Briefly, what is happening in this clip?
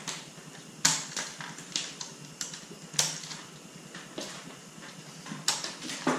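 Hard plastic clicks and taps as the pieces of a plastic shark-mouth toy game are pressed and snapped into place.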